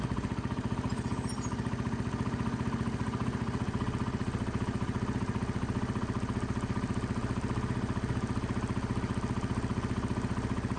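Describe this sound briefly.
Small motorcycle engine idling steadily.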